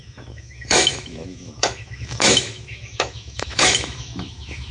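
Sharp metal knocks and clanks, about six at irregular intervals, as gears and shafts are worked inside an opened Sifang power tiller gearbox.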